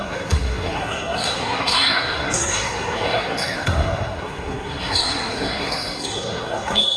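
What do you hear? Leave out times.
Basketball bouncing on a hardwood gym floor during a game, with players' voices, echoing in a large indoor hall.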